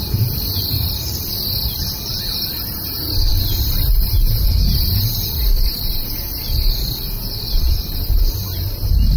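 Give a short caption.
Insect chorus in the bush: a steady, high, pulsing chirring, with a low fluctuating rumble underneath.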